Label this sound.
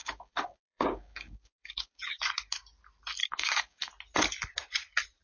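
piping bag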